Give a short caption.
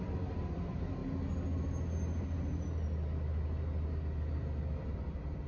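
Mercedes-Benz O405NH city bus heard from inside the cabin.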